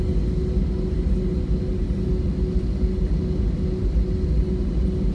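Cabin noise of an Airbus A321-231 on the ground: its IAE V2500 turbofan engines running steadily, a low rumble with a constant hum.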